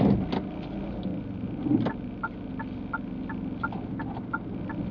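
Car's turn-signal indicator ticking evenly, about three clicks a second, starting about two seconds in, over the low steady hum of the engine running inside the cabin.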